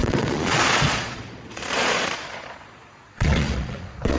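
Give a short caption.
Aerial fireworks.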